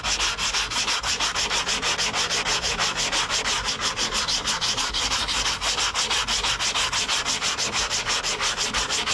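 80-grit sandpaper on a rounded hand sanding block rasping over cured body filler in quick, even back-and-forth strokes. This is blocking the filler through a dry guide coat, where leftover guide coat marks low spots that still need sanding down.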